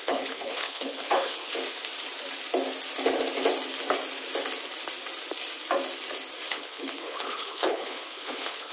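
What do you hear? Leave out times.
Mixed vegetables sizzling in hot oil in a stainless-steel kadai, stirred with a wooden spatula that knocks and scrapes against the pan.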